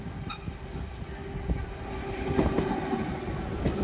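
A V-set double-deck electric train draws in alongside the platform and passes close by. Its wheels click over the rail joints, with a steady whine beneath, and the sound grows louder as the carriages come past.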